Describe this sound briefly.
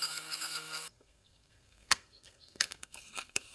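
Cordless rotary tool spinning a small wire brush against copper, its steady high whine stepping in pitch a few times as it bears on the metal.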